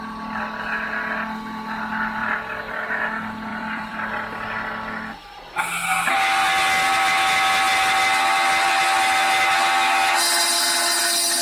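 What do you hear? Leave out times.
CNC milling machine's end mill cutting acrylic sheet: a steady spindle whine mixed with the hiss and chatter of the cut.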